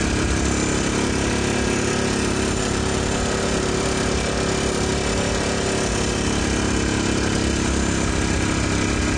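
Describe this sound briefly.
Snap-on Super-Duty air hammer (PH3050B) hammering its cutting chisel against a large steel bolt to shear it, a loud, rapid pneumatic rattle.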